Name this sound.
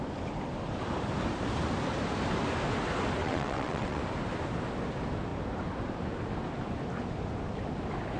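ocean surf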